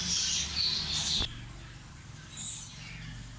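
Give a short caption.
Small birds chirping in the background: quick, irregular high chirps.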